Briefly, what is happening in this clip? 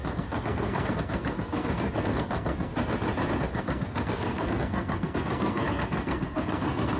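Loaded coal cars of a freight train rolling past close by, their steel wheels making a rapid, continuous clatter on the rails.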